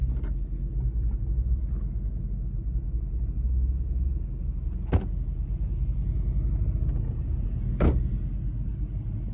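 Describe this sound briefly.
A 2011 Ford Mustang GT's 5.0-litre V8 idling with a steady low exhaust rumble, heard close to the rear of the car.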